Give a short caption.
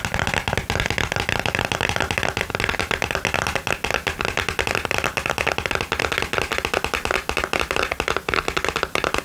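Fast finger tapping on a phone case held right at the microphone: a dense, unbroken stream of small clicks.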